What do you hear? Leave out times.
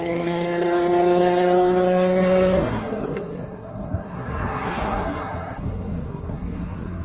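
Cars accelerating hard at full throttle in a roll race.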